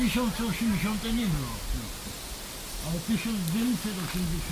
Nowe Warpno, Polska - talk about nothing
recorded Marcin Korneluk, talking about nothing at marina place
Nowe Warpno, Poland, 19 August 2015